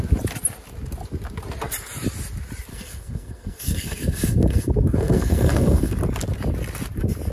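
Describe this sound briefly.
Wind buffeting the microphone in an uneven low rumble, with scattered knocks and rustles as wooden hive parts and a screened frame are handled and set in place on the hive.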